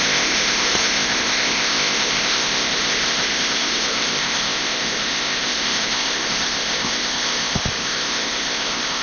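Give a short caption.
Pentair Hypro Impact Pro high-pressure wash nozzle spraying a narrow, focused jet of water onto test panels: a loud, steady hiss of the jet and its spray, with a faint steady hum underneath.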